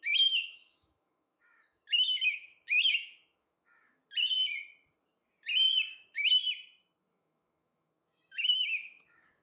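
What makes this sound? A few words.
cockatiel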